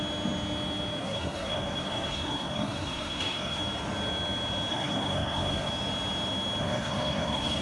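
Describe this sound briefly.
Industrial induction heating furnace line running: a steady machine noise with a low hum and a thin high steady whine.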